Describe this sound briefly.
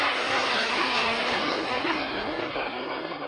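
B-2 Spirit stealth bomber's jet engines during a low flyover.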